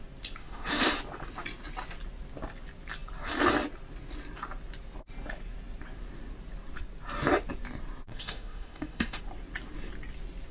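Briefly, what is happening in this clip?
Close-up eating sounds: wet chewing and mouth clicks, with chopsticks tapping the plate.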